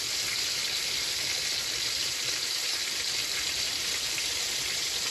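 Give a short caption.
Whole long eggplants charring directly over a gas stove burner: a steady sizzling hiss from the skins.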